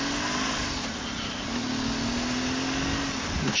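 BMW R1200GS boxer-twin engine running at a steady, moderate pace, its note dipping briefly about a second in and then rising slightly, under a constant rush of wind and road noise on the bike-mounted microphone.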